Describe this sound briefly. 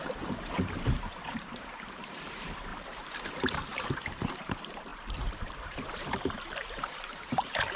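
Open canoes on a river: paddles dipping and water splashing at irregular intervals over a steady hiss of moving water.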